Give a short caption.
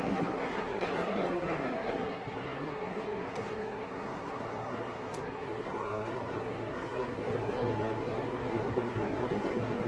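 Seibu 6000 series renewal electric train running, heard from inside the passenger car: steady wheel-and-rail running noise under a steady electric motor tone from its GTO-VVVF traction equipment.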